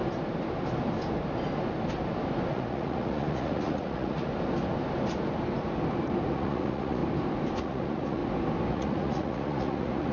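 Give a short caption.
Steady cabin noise of a Boeing 787-8 airliner in cruise: the even rush of airflow and engines heard from inside the cabin, with a faint hum in it.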